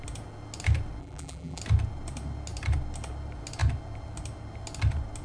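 Computer mouse buttons and keyboard keys clicking one at a time, roughly once a second, some clicks with a dull knock.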